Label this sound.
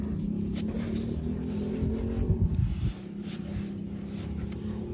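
motor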